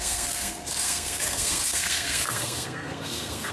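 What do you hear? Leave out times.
Paper tissue rubbed across a tablecloth and a tablet case to wipe up spilled water.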